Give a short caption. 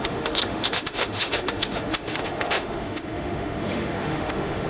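Writing on a board.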